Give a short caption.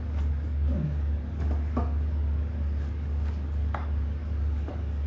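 Light knocks and taps from a baby monkey clambering on a small metal-framed child's chair with a plastic seat.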